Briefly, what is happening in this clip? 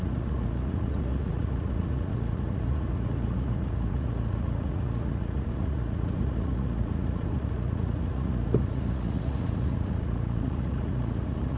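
Steady low rumble of gale-force wind buffeting a parked car, heard from inside the cabin, with heavy surf breaking beyond.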